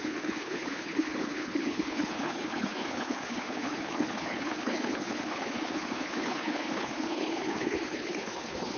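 Shallow, rocky stream running over stones: a steady trickle of flowing water.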